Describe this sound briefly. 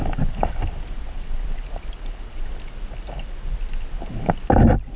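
Underwater sound of a shallow cobble creek heard through a submerged camera: irregular clicks and knocks over a low rush of flowing water.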